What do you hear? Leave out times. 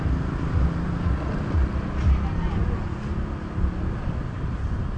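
Motorcycle and car traffic heard from a moving scooter: a steady low engine and road rumble.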